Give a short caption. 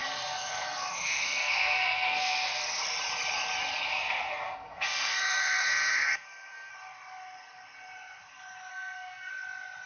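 Handheld electric plunge router running with a steady high whine while its bit cuts a decorative groove into a wooden panel.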